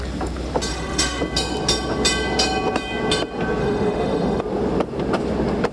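PCC streetcar rolling past with a steady rumble from its wheels. About half a second in, its warning gong is clanged rapidly, about three ringing strokes a second, for nearly three seconds. After that, sharp clicks from the wheels crossing rail joints.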